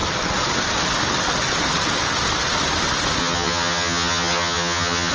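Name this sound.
river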